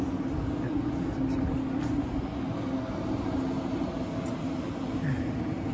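A KTX-Eum electric multiple-unit train standing at the platform, giving off a steady hum: one held low tone over a low rumble, with a few faint clicks.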